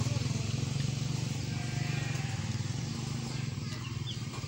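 A low rumble with a fast, even pulse runs throughout, and three or four short, high-pitched peeps come near the end, from a young chick.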